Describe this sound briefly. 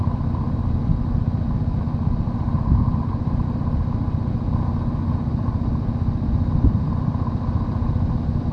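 Steady low rumble of a gas V6 pickup engine idling, a 2019 Chevrolet Colorado ZR2 Bison.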